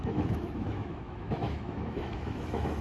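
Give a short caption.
Senboku Rapid Railway 5000 series electric train running, heard from inside the front cab: a steady rumble with wheels clicking over rail joints.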